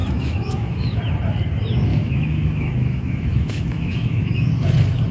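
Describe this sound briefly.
Birds chirping: short high chirps scattered through, over a low steady rumble.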